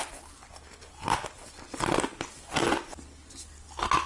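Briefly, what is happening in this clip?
Repeated crisp crunching bites into a large slab of frosty refrozen purple ice, with chewing of the mouthfuls in between. There are many sharp crunches.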